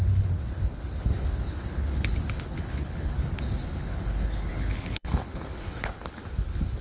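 Outdoor ambience: a low rumble with a few scattered light clicks and taps, and one sharp click about five and a half seconds in. The sound drops out for an instant shortly before it.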